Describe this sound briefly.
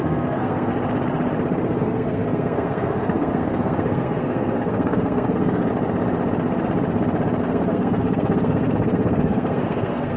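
Helicopter in flight, heard from inside the cabin: a loud, steady drone of engines and rotor with a constant hum and a high whine that flutters rapidly.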